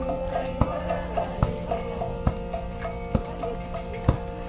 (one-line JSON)
{"title": "Moscow, Filevskaya naberezhnaya - Hare Krishnas in the Rain", "date": "2011-08-20 20:10:00", "description": "Hare Krishnas, Park, Quay, Rain\nMarantz PMD-661 int. mic.", "latitude": "55.74", "longitude": "37.46", "altitude": "131", "timezone": "Europe/Moscow"}